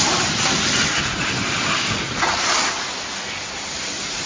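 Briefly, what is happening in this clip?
Heavy vehicles moving slowly, a livestock lorry and a tractor.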